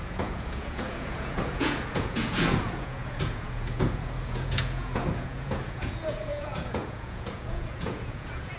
Xingzheng St., Xindian Dist. - Traditional markets
Xindian District, New Taipei City, Taiwan, 7 November 2012